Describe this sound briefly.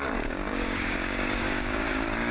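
Motocross dirt bike engine under race load, revving up and falling back again and again, with clatter and rattling.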